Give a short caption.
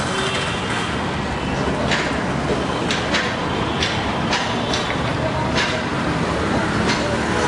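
Road traffic on a busy city street: buses, cars and auto-rickshaws running past in a steady rumble, with people's voices in the background and scattered sharp knocks or clicks.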